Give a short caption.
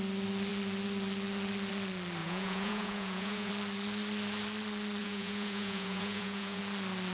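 Motors and propellers of an XJ470 multirotor drone buzzing, heard from the camera on board, with a steady high whine above.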